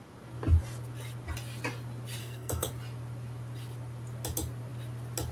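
Sparse, irregular light clicks over a steady low electrical hum from an open microphone.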